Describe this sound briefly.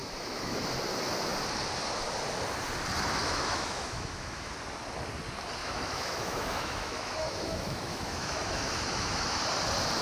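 Rough surf breaking on the shore under strong wind.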